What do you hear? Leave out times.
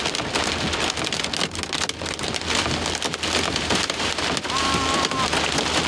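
Heavy rain pelting the roof and windshield of a moving vehicle, heard from inside the cabin: a dense, loud patter of hard hits over a steady low rumble.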